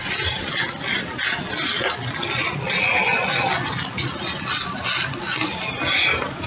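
Terry-cloth towel rustling as it is wrapped and twisted around the head: a run of short scratchy rubs and brushes.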